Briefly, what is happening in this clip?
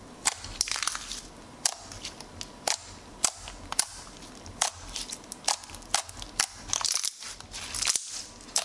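Glossy black slime being stretched, squeezed and pressed by hand: irregular sharp pops and clicks, packed closely in places, with wet squishing noise between them.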